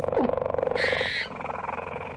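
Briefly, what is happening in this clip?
Wild animal calls.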